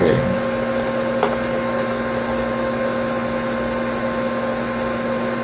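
Steady electrical hum in the recording, with one sharp click about a second in.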